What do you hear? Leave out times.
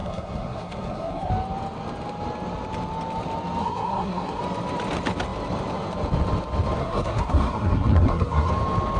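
Golf cart's electric drive motor whining as the cart drives off.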